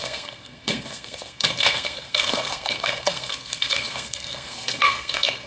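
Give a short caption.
Blocks of dyed gym chalk crushed and crumbled by hand: irregular dry crunching and crackling, with sharp clicks as chunks knock against the plate.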